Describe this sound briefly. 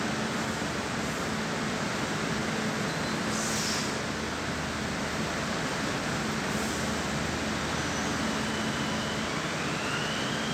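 Delhi Metro train coming to a stop at an underground platform: a steady rush of train and platform noise with a low hum.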